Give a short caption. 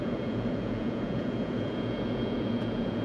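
Steady engine and airflow noise inside an airliner's cabin in flight, with a thin, steady high-pitched tone above it.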